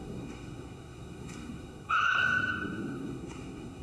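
A wall clock ticking faintly once a second. About two seconds in comes a short, high, steady-pitched tone that starts sharply and fades out over about a second.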